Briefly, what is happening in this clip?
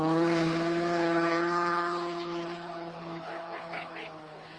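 Rally cars powersliding one after another through a tight corner: engines revving hard, pitch rising and falling with throttle and gear changes, with tyre squeal.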